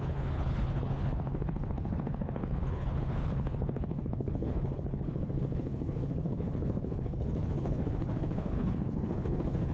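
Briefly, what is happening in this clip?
Small helicopter in flight, heard from a camera on a boom outside the cabin.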